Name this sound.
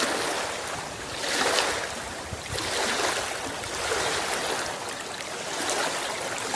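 lake waves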